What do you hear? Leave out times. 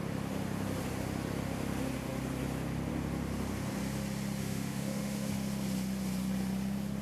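Compact sidewalk sweeping machine running steadily with its rotating brushes turning on wet paving stones.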